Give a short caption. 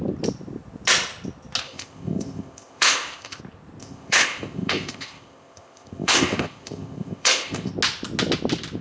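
A string of suppressed .22 LR pistol shots from a Ruger Mark-series pistol.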